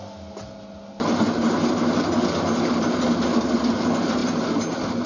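A workshop power tool's motor running loudly and steadily, starting abruptly about a second in and stopping near the end.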